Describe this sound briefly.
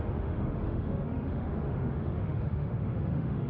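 Airbus A330-300's Rolls-Royce Trent 700 jet engines at takeoff thrust: a loud, steady jet roar with a deep rumble as the airliner rolls down the runway and climbs away.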